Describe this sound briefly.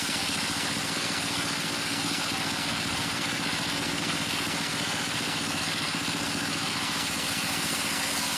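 Band sawmill running steadily, its blade cutting lengthwise through a gmelina (white teak) log, over the even drone of the mill's drive.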